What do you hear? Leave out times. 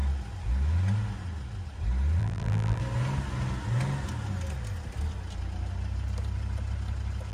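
BMW X5 E53's 3.0-litre inline-six turbodiesel revved in a series of quick blips, each a rising pitch.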